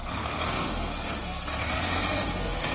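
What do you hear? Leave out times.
Farm tractor's diesel engine working under load while towing a stuck vehicle out of shallow water on a strap.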